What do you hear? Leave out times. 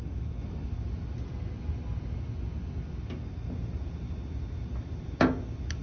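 Steady low workshop rumble.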